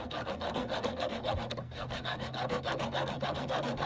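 A hacksaw cuts through a steel L-shaped bracket, the blade rasping in steady back-and-forth strokes on a cut lubricated with WD-40. There is a short break in the strokes about two seconds in.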